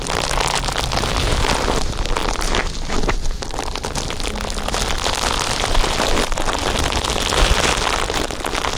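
Close-miked ASMR crunching and crinkling: an object rubbed and squeezed against the microphone, a dense, uneven run of small crackles.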